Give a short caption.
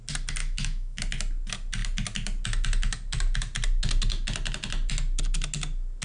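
Typing on a Womier K66 acrylic-cased mechanical keyboard with linear Gateron Red switches: a fast, uneven stream of key clacks with a few short lulls.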